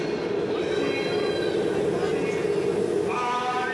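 Steady din of a stadium crowd, with a voice coming faintly over the loudspeakers.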